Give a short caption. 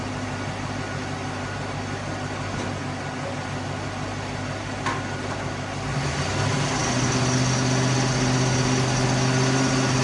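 Ford FE big-block V8 idling steadily.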